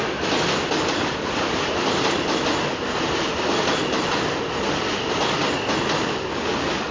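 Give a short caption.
R160A subway train pulling into the station and slowing, its wheels clacking rapidly over the rail joints, with high-pitched wheel and brake squeals coming and going.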